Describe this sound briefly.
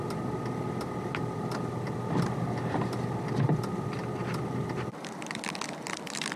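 Car cabin noise while driving on a snow-packed road.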